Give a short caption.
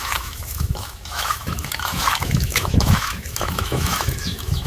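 Hands mixing raw fish pieces in a glazed clay bowl, making wet squelching and irregular small clicks as the pieces knock together and against the bowl.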